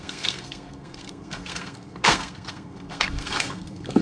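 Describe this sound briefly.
Footsteps crunching and scuffing over debris on a littered floor.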